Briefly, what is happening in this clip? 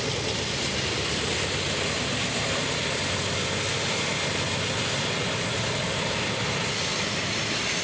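GE C44-9W diesel freight locomotives working hard up a steep grade as they pass close by: a steady, heavy engine drone, with the rumble of the train rolling behind them.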